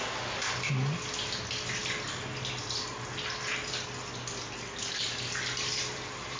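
Handheld shower head spraying water held close against a wet Siberian Husky's coat, rinsing out the soap, with water running and splashing onto the tiled floor. A steady low hum sits underneath.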